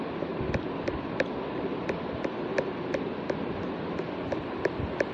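Steady background hiss with light clicks about three times a second.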